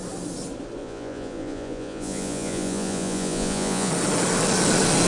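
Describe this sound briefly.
Ride-on miniature live-steam locomotive hissing steam as it approaches, growing steadily louder.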